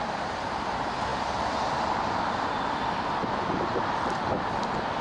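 Steady city road traffic noise, a continuous hum of passing cars.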